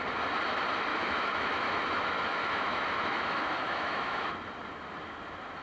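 Steady rushing wind and road noise from a Honda CBR650F motorcycle ride, with no distinct engine note. It swells about half a second in and drops suddenly about four and a half seconds in.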